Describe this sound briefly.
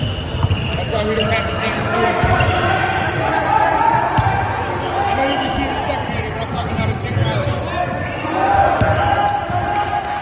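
Basketball game sounds in a large, echoing gym: a ball bouncing on the hardwood court while players and spectators call out.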